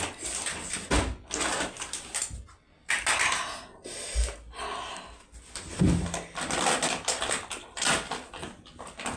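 Close-up eating sounds of a person chewing spicy noodles and roast chicken: a run of quick wet clicks and smacks from the mouth.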